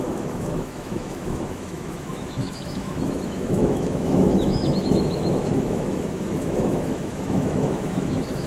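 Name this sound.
thunder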